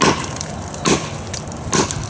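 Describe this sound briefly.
A TOPS Bushcrafter Kukuri 7 kukri with a 1095 carbon-steel blade chopping into a wooden stump against the grain.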